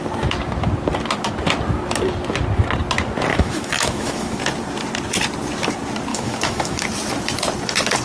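Scissors snipping through a toy's clear plastic blister packaging, with irregular clicks, snaps and crinkling of the stiff plastic as it is cut and handled.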